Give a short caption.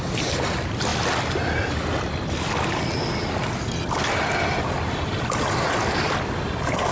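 Steady rushing outdoor noise of wind and river water, broken by several rubbing and knocking sounds from the phone being handled close to the microphone.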